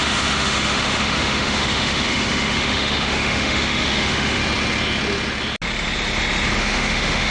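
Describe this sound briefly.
Fire truck's diesel engine running steadily close by.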